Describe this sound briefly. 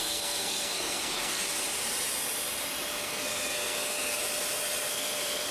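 Electric air compressor running steadily, with a loud hiss and a faint steady hum, as it blows air into the air beams of an inflatable roof-top tent.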